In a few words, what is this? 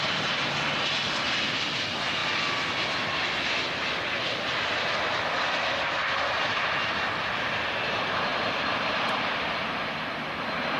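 jet airliner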